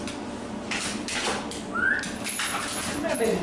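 Siberian husky moving about on a hard floor, with scuffles and light clicks, and one short rising whine about one and a half seconds in. She starts to vocalize near the end, asking for more petting after it stopped.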